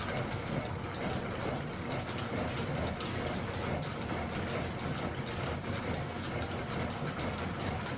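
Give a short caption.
Line-shaft-driven Brown & Sharpe horizontal milling machine running, its gear cutter milling teeth into a gear blank set on a dividing head, with a steady clattering of gears and belts.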